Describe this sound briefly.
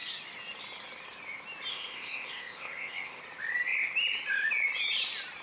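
Several garden birds chirping and calling in clusters, with quick trills and rapid clicking rattles mixed among the chirps.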